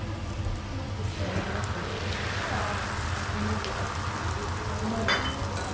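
Butter and beaten egg sizzling on a flat steel teppanyaki griddle; the hiss grows fuller from about one and a half seconds in as the egg is poured out and spreads. A sharp click about five seconds in.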